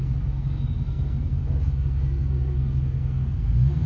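Dodge Challenger widebody's HEMI V8 idling with a steady low rumble, then given one short, light rev near the end, the pitch rising and dropping back.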